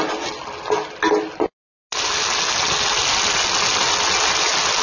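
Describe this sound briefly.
Tomato sauce sizzling in a pan while a metal ladle stirs it, scraping and clinking against the pan in quick irregular strokes.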